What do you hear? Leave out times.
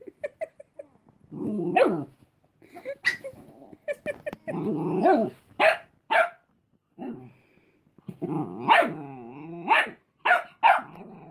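Chihuahua puppy growling and yapping in repeated bursts, some short and sharp and some longer growls that waver in pitch, warning off a bigger dog that wants to play.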